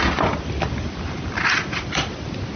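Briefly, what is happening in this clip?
A picture book's paper page being turned.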